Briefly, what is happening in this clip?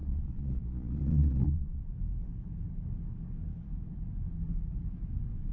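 Vehicle moving slowly, a low engine and road rumble.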